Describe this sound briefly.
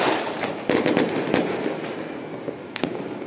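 New Year fireworks going off all around: a continual crackle of pops and bangs.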